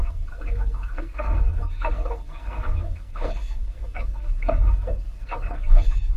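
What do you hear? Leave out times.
Irregular clicking and ticking from a spinning reel being worked against a hooked giant trevally, with water lapping at a small boat's hull and a low rumble of wind.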